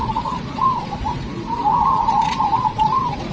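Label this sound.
zebra dove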